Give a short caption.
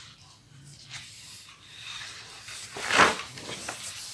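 Paper pages of a colouring book turned by hand: soft rustles and flicks.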